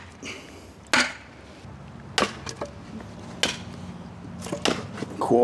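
Sledgehammer driving a wooden stake into the ground: five heavy blows, evenly spaced about a second and a quarter apart.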